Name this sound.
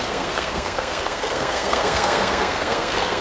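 waves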